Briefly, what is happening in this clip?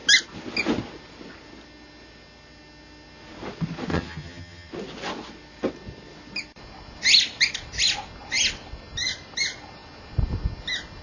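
A dog's squeaky toy squeaking as a puppy chews and mouths it.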